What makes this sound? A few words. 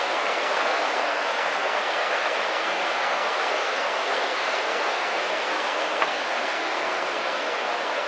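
waterfall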